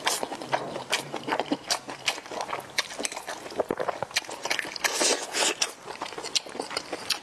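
Close-miked eating sounds: chewing, with many small sharp clicks and taps of metal chopsticks against a porcelain bowl and plate.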